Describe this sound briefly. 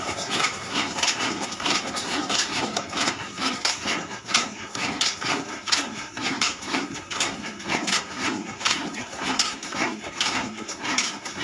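Newshahi single-cylinder horizontal diesel engine running steadily, its firing strokes a fast, even knocking beat over a thin steady whine.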